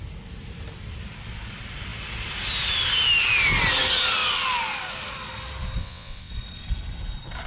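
Arrma Limitless 8S electric RC car speeding past, its high-pitched jet-like whine loudest about three seconds in and falling steeply in pitch as it goes by.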